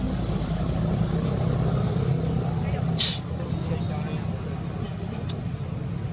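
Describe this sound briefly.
A steady low motor hum, like a vehicle engine running.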